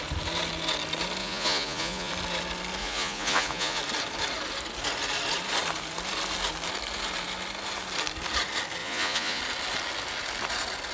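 Gen 8 RC rock crawler driving slowly over dirt: a faint low electric-motor and gear whine that steps up and down in pitch as the throttle is eased on and off, with light crunching of the tyres and a few sharp clicks from stones.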